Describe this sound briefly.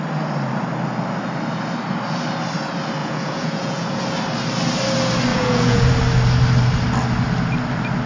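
The electric motor and propeller of a 1600 mm Flightline Spitfire RC model flying past.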